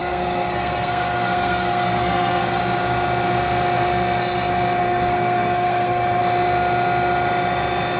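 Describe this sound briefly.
Landis 1R universal cylindrical grinder running without load: its hydraulic pump motor and grinding-wheel spindle give a steady pitched hum.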